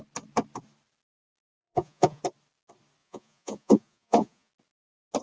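Chalk on a chalkboard as words are written by hand: faint, short, sharp taps and clicks coming in small clusters, one per stroke or letter.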